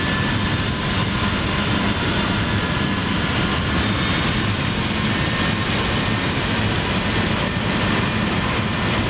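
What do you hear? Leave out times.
Claas Lexion 8800 combine harvester running steadily under load while cutting wheat and unloading grain, with the tractor pulling the grain trailer alongside. An even, unchanging mechanical drone with several steady tones.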